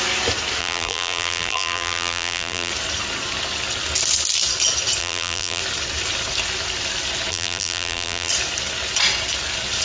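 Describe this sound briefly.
Wooden spatula stirring and turning mutton pieces frying in a thick ghee-masala in a metal wok, with sizzling and frequent knocks and scrapes against the pan.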